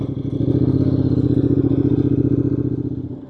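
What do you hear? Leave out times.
Honda NC750X DCT motorcycle's 745 cc parallel-twin engine running as the bike pulls away and rides off.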